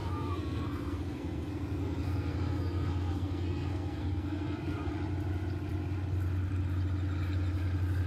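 Steady low drone of a running engine that grows slightly louder toward the end.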